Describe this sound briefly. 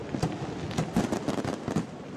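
Aerial fireworks shells bursting in a dense, continuous barrage.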